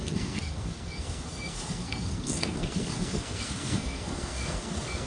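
Wind buffeting the microphone in a steady low rumble. A faint short high chirp repeats about twice a second behind it.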